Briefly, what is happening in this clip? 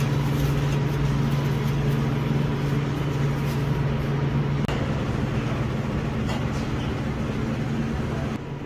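Donuts frying in a deep fryer: a steady hiss of hot oil over a constant low machine hum, with a few light clicks.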